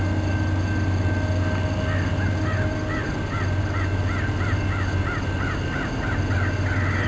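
Freight train cars rolling past with a steady low rumble. From about two seconds in, a bird calls over it in a quick run of short, repeated calls for several seconds.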